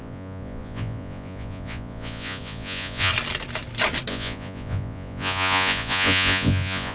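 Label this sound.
card pack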